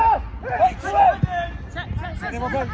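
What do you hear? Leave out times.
Players shouting on a football pitch, broken by four sharp thuds of a football being kicked.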